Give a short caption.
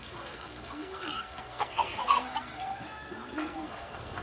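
Chickens clucking and calling, many short calls overlapping, with a few louder calls later on.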